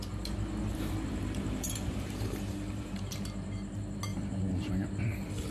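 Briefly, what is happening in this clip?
Spoons and other utensils clinking against bowls and plates at a meal: scattered sharp clinks, over a steady low hum.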